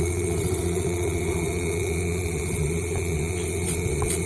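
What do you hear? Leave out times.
Edison Model 1893 iron-clad DC battery fan running with a steady motor hum and blade whir.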